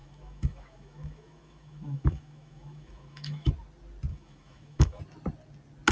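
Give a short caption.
Computer mouse clicking.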